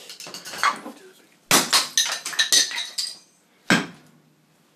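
Sharp knocks and a quick clatter of hard plastic on a concrete floor, as a small plastic transformer housing is struck open, then one more knock about two seconds later.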